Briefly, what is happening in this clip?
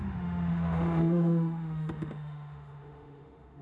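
Several performance cars accelerate hard past one after another, the first a Jeep Grand Cherokee Trackhawk with its supercharged V8. Each engine revs up and rises in pitch.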